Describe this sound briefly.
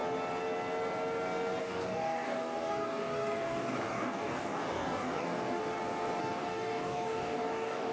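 BMW M5 E60's 5.0-litre V10 heard from inside the cabin, pulling hard at highway speed. Its pitch climbs slowly through a long pull in gear.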